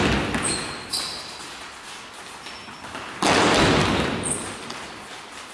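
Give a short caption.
A group of fencers' sneakers striking the gym floor together during footwork drills.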